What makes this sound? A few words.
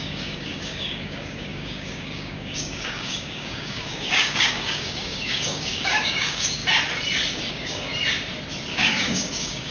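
parrot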